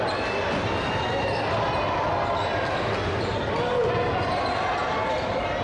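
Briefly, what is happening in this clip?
Basketball game sound in a gymnasium: a basketball bouncing on the hardwood court under steady crowd voices.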